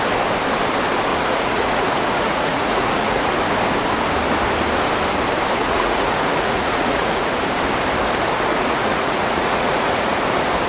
Annong River, 三星鄉大隱村 - Streams and swallows
Streams and swallows, Stream after Typhoon, Traffic Sound, Under the bridge
Zoom H6 MS+ Rode NT4
Sanxing Township, 大埔, 25 July 2014, 16:14